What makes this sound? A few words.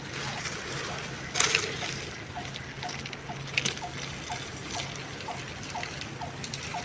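insect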